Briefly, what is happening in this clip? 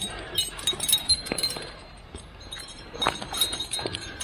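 Metal trad-climbing gear clinking irregularly, with carabiners and protection on a harness rack jingling against each other as the climber moves, in many short, sharp, ringing clinks.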